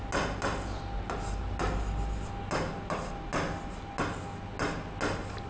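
A pen tip tapping and scraping on a writing board as a word is written by hand: a dozen or so short, faint clicks at uneven spacing, about two a second.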